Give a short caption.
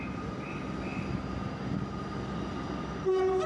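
A train on track, growing steadily louder as it nears and passes, its wheels rumbling and clicking over the rails.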